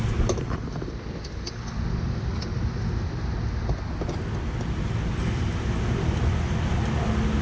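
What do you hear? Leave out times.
Steady low rumble like a motor vehicle running somewhere near.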